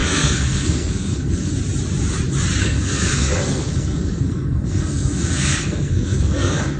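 A man breathing hard through push-ups: a run of short, sharp, airy exhales about once a second, over a steady low rumble.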